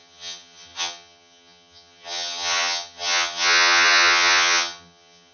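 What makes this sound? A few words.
power drill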